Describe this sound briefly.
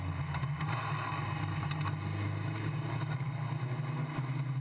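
Formula Basic single-seater race car engine heard onboard at racing speed.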